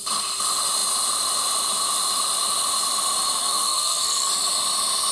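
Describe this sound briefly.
Dental implant surgical handpiece turning a 3.5 × 10 mm guided drill, a steady whine with a lower hum as it widens the implant hole in the upper jawbone through a surgical guide.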